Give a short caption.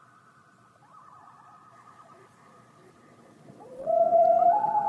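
Common loons calling: faint quavering calls come at intervals.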